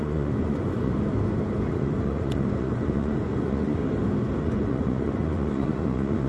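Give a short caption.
Steady jet engine drone heard inside the cabin of an airliner taxiing.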